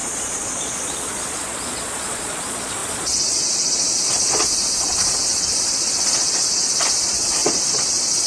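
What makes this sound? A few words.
cicada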